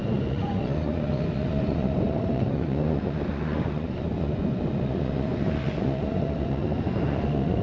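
Honda Gold Wing's flat-six engine running at cruising speed under steady wind and road noise, with a faint tone that slowly rises in pitch. An oncoming car passes about three and a half seconds in.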